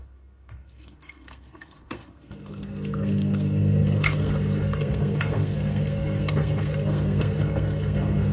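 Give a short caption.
Candy Smart front-loading washing machine in its wash cycle.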